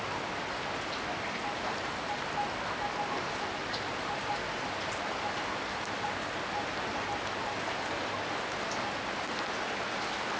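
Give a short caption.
Hard rain falling steadily, a dense even hiss.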